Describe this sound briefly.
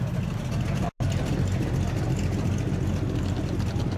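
Supercharged 440 big-block V8 of a 1972 Plymouth 'Cuda running through its exhaust.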